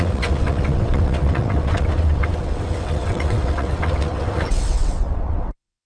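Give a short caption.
Heavy machinery starting up: gears clanking and clicking rapidly over a deep, steady mechanical rumble.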